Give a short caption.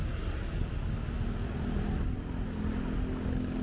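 Urban road traffic: the engines of passing vehicles run steadily.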